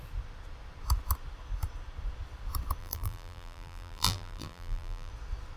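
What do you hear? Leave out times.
Computer mouse clicks and a few keyboard taps.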